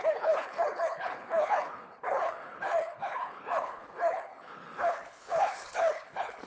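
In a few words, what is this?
dog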